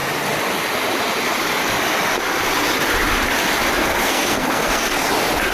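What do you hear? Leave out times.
Mountain stream rushing steadily.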